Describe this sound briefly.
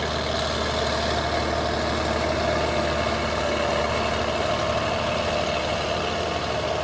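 Schlüter Profi Trac 3500 TVL tractor's 11.5-litre MAN diesel engine working under load, pulling a five-furrow plough through the soil.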